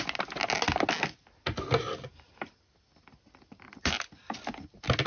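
Clicking and crackling of stiff plastic doll packaging being handled to free the doll. A dense run of clicks and rustles fills the first second or so, then a lull, then a sharp click about four seconds in with a few more after it.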